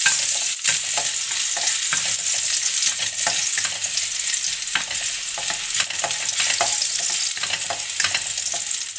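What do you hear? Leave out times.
Chopped garlic sizzling in hot oil in a non-stick wok, stirred with a plastic spatula that scrapes and taps against the pan.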